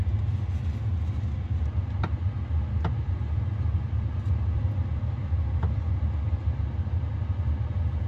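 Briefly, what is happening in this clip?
Steady low hum filling a camper van's interior.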